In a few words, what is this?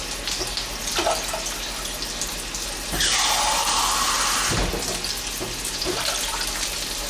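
water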